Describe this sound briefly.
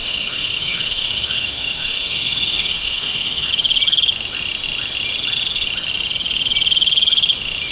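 Insects chirring in a steady high-pitched chorus.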